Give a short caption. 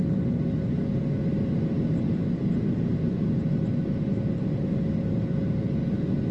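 Cabin noise of a Boeing 737-800 heard from a window seat over the wing during take-off and initial climb: the steady roar of the engines and rushing air.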